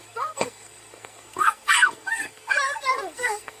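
Young children squealing and chattering excitedly in high, wordless bursts, several short calls in quick succession.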